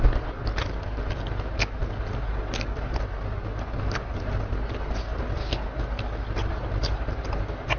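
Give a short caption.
Close-miked eating by hand: chewing with frequent sharp wet mouth clicks and smacks at irregular intervals, over a steady hiss of rain.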